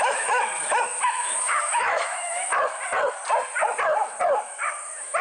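A pack of hunting dogs yelping and barking in quick, overlapping calls, easing off near the end.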